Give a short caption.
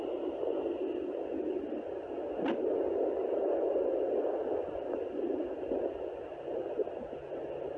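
Sonoline B pocket fetal Doppler's speaker giving out a steady hiss and whoosh as its 3 MHz probe is slid over gelled skin.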